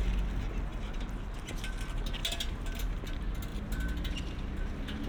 Berlin: Vermessungspunkt Friedel- / Pflügerstraße - Klangvermessung Kreuzkölln ::: 05.07.2013 ::: 18:27
Berlin, Germany